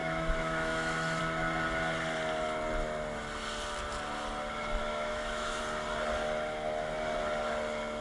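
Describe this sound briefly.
Fishing boat's motor running steadily at speed.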